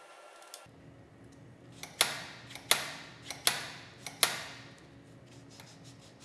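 Motorcycle twist throttle being turned and let go so it springs back against its stop, four sharp clacks about three-quarters of a second apart, each with a short metallic ring, working in fresh grease on the newly fitted throttle.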